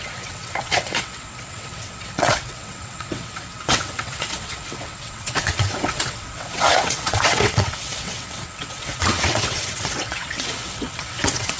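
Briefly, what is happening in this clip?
Irregular sharp clicks and taps mixed with short rustling bursts, scattered unevenly, with no steady sound beneath.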